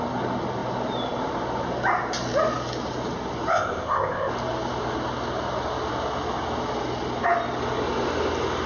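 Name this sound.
dog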